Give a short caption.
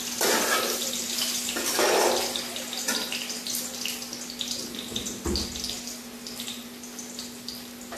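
Metal spatula stirring vegetables in a steel pot.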